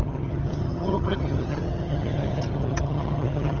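Small boat's outboard motor running steadily, a low even drone.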